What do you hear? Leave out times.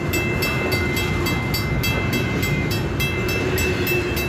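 Long double-stack intermodal freight train rolling past, a steady rumble of wheels on rail. A thin steady high-pitched tone comes and goes over it.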